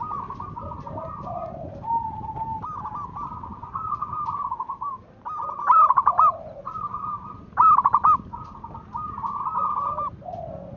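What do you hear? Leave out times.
Zebra doves (perkutut) cooing in rapid, stuttering trilled coo phrases, the calls overlapping one another with hardly a pause. About five of the calls stand out louder than the rest.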